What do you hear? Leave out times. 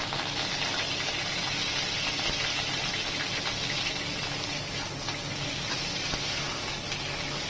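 Cauliflower florets sizzling steadily as they fry in hot oil in a karahi, more florets going in as it goes on.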